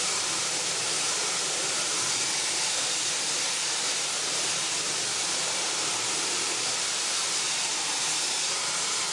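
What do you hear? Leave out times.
Pressure washer spraying: a steady hiss of water spray with a low machine hum underneath.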